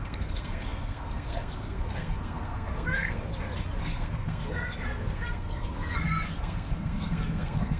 中正紀念公園, Taipei City - in the Park
in the Park, birds sound
Binaural recordings, Sony PCM D100 + Soundman OKM II